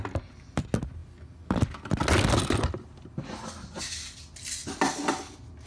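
Knocks, clatter and rustling right at a phone camera lying face-down after its mount fell over, with a loud scraping rustle about two seconds in.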